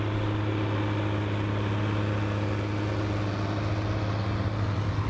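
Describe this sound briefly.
Big farm tractor's engine running steadily under plowing load, a deep even hum.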